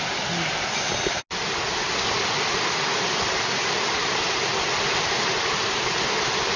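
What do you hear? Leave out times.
Shkumbin river rushing steadily over stones in shallow rapids.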